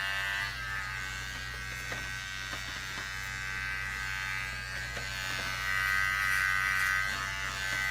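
Electric hair clippers buzzing steadily as they trim hair, a little louder between about five and seven seconds in.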